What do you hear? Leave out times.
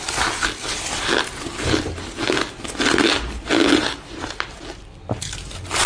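Close-miked crunching of frosty, crumbly ice being bitten and chewed.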